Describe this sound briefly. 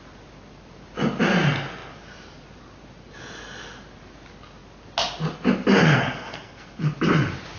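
Someone moving about in a quiet room.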